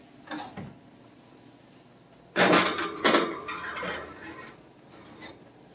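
Oven door opened and a nonstick cake pan slid onto the wire oven rack: a soft knock under a second in, then a loud metal clunk about two and a half seconds in, followed by clattering and scraping of the pan on the rack for a second or two.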